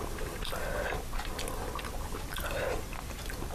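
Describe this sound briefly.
Close-miked chewing and wet mouth smacks of someone eating rice and egg curry by hand, with many small clicks and squelches from fingers mixing rice and curry on the plate.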